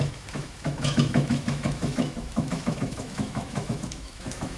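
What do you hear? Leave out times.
Hand-cranked pottery slab roller turned slowly by its handwheel, its gearing giving irregular clicks and creaks while the steel roller rumbles in stretches as it draws etching blankets through under pressure.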